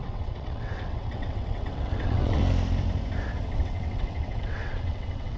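Bicycle tyres rolling over a cobblestone street, picked up by a camera mounted on the bike: a continuous rough rumble that swells louder about halfway through.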